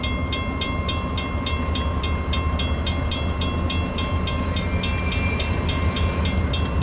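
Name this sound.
level crossing bell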